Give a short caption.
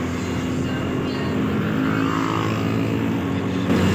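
Engine and road noise of a moving vehicle, heard by a rider on board.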